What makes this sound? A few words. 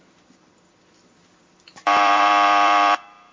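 buzzer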